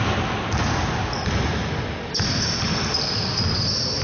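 Basketball dribbled on a wooden gym floor: a thud roughly every two-thirds of a second, echoing in the hall. A thin high squeak-like tone joins about halfway through.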